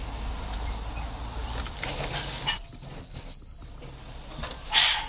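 Road noise inside a moving car, then about two and a half seconds in a clatter as a small three-wheeled cargo vehicle crashes into the roadside trees and overturns, followed by a high-pitched brake squeal of under two seconds. A short loud hiss comes near the end.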